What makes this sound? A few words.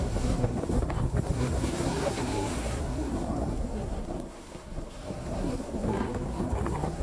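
wind noise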